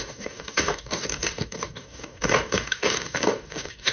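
Small white paper slips rustling and crinkling as they are leafed through and sorted by hand, a string of irregular short crackles.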